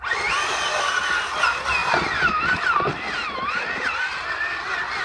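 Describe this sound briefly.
Electric motor and drivetrain of a Traxxas Summit RC truck whining as it drives out of water and up a sandy bank, the pitch rising and falling with the throttle.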